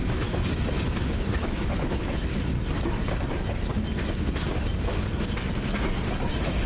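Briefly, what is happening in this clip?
Freight train cars, covered hoppers and boxcars, rolling past close by: a steady rumble with the clickety-clack of wheels over rail joints.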